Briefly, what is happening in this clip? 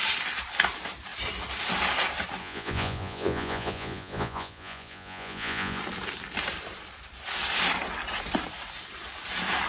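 Soapy yellow sponges squeezed and kneaded by hand in a basin of foamy water.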